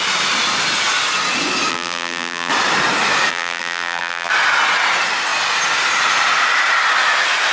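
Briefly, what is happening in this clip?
Container freight train hauled by an SNCF BB 22200 electric locomotive, running by close.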